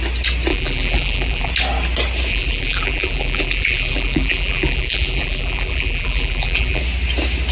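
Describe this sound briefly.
Close-up crunching and chewing of firm unripe green mango slices, with scattered sharp crunches of biting through the flesh. A steady low hum runs underneath.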